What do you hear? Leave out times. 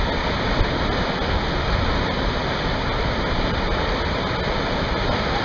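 Whitewater rushing steadily over a standing wave in a concrete artificial whitewater channel.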